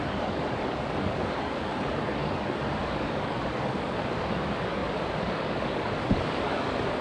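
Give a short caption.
Steady rush of flowing water, even and unbroken.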